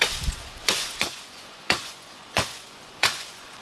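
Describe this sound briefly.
Axe chopping wood.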